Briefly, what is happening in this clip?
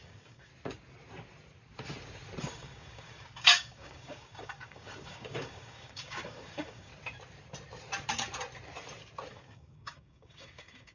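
Small parts of an oil-boiler aquastat being handled and fitted back together: rustling with scattered light clicks of metal and plastic.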